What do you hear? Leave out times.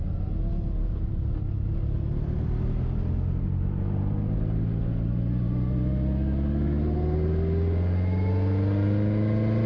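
Chevette engine with an AMR500 supercharger accelerating hard.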